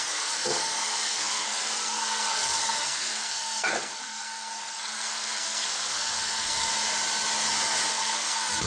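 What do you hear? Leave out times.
Hair dryer blowing steadily, drying a wet blue-and-gold macaw's feathers after a shower.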